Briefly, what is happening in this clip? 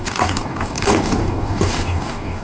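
Plastic wrapping and packing tape on a parcel being torn open: crinkling plastic with several sharp snaps and rips.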